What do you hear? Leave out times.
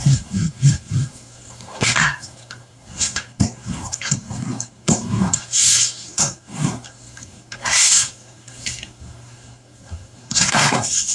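Rolling pin rolled back and forth over dumpling dough on a plastic cutting mat, in three spells of quick, rhythmic low rumbling, with sharp taps and short scrapes of hands and dough in between.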